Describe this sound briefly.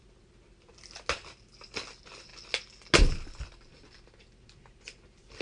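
Stiff plastic blister pack being pried and torn open by hand: irregular sharp crackles and snaps of the plastic.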